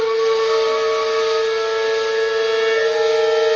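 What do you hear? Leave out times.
Orchestra holding a long sustained chord.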